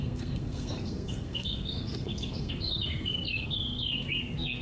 Saint-Pierre-de-Curtille, France - Rivage
Sur le rivage de la côte sauvage du lac du Bourget, fauvette, rouge-gorge, bateaux, bruits de circulation sur la rive Est, trains....